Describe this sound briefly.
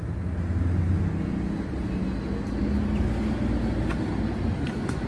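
A steady low engine rumble, with a few light clicks and knocks now and then.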